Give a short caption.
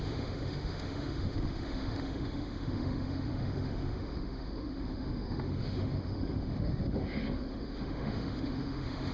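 Jet ski engine running, its pitch rising and falling with the throttle, under wind buffeting the microphone and the splash of choppy waves.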